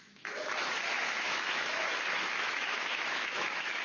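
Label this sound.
applause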